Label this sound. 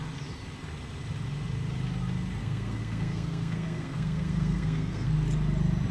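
motor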